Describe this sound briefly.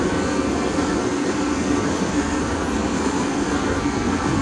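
Car wash dryer blowers running, a loud steady rush of air over a constant motor hum.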